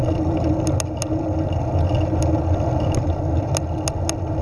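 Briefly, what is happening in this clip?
Recumbent trike rolling over a cracked asphalt trail: a steady rumble of tyres and wind buffeting the onboard camera microphone.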